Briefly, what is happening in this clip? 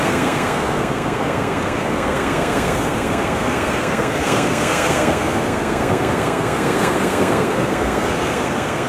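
Small waves breaking and washing up a sandy shore, a steady surf hiss.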